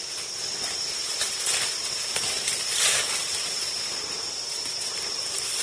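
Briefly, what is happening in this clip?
Mountain gorillas moving and handling plants in dense undergrowth: leaves rustling, with scattered sharp snaps and cracks of stems and twigs.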